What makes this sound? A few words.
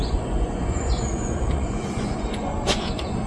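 bird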